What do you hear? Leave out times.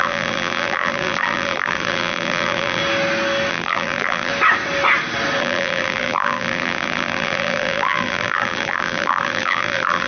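A small dog barks repeatedly in short bursts of several quick barks, with pauses between, at a running vacuum cleaner whose motor hums steadily.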